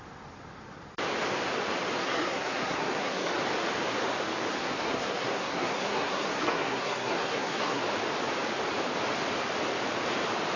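Rushing water of a stream cascading over rocks, a loud, even rush. It cuts in suddenly about a second in over a fainter wash of noise, and stops abruptly near the end.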